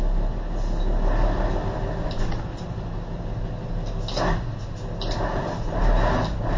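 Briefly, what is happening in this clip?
Mercedes truck's diesel engine idling, heard from inside the cab.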